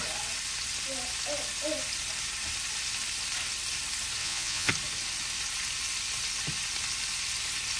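Meatballs searing in a frying pan in fat rendered from the meat itself, a steady sizzle. A metal spatula clicks against the pan twice, just after the start and about halfway through.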